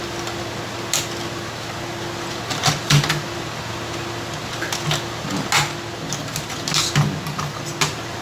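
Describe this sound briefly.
Irregular clicks and light knocks of plastic cable connectors being handled and pushed into their sockets inside an opened DVD amplifier, over a faint steady hum.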